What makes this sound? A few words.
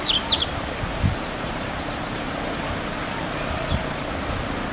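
seedeater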